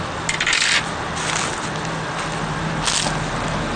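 Short clicks and rattles from hands handling the copper wire at the pipe clamp: a quick cluster about half a second in, and a single click near the end.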